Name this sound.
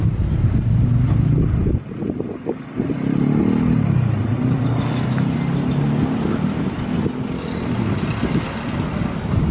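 motorcycle traffic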